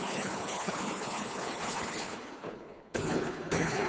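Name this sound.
hammer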